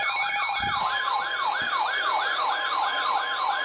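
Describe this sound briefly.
NOAA weather radio receivers sounding their flood-warning alarm.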